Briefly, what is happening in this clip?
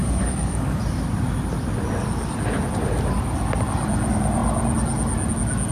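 Outdoor yard ambience: a steady high insect trill that breaks off and resumes a few times, over a low steady rumble.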